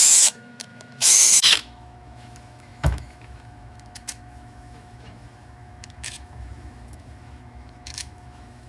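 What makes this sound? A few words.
cordless drill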